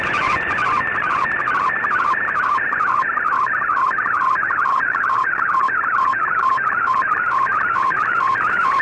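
Shortwave Radiogram picture transmission on 15770 kHz, received on an Icom IC-R8600 and decoded as an image in Fldigi. It is a warbling data tone, a sweeping pattern that repeats about twice a second as each line of a colour picture is sent, over light shortwave hiss.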